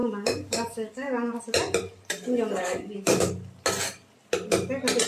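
Flat metal spatula scraping and clanking against a metal wok while stirring thick chicken curry, in sharp irregular strikes, with a voice talking in between.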